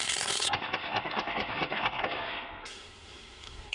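A Crosman DPMS SBR CO2 BB rifle firing a full-auto burst: very rapid shots for under a second, then a run of slower, duller pops that fade out over about two seconds. A single bright ding rings out near the end.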